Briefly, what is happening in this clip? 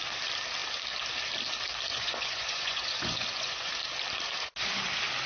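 Chunks of raw meat sizzling in hot fat in a pot, a steady crackling hiss.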